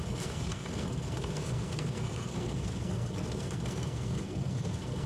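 Engine and running gear of a rail-converted Land Rover on 2 ft gauge track, heard from inside the cab: a loud, steady low rumble as it drives along, with a few faint clicks.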